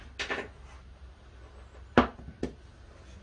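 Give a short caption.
A few short knocks and clunks of a knife being handled and laid down on a workbench.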